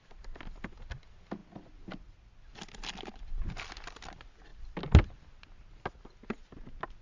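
Hard plastic YETI cooler being opened and closed by hand: clicks and knocks of the latches and lid, rustling of a paper bag lifted out, then the lid shut with a heavy thump about five seconds in, followed by a few more clicks as it is latched.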